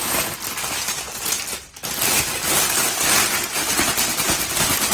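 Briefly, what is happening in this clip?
Clear cellophane bag crinkling as hands grip and work it to free a panettone. The crinkling is continuous.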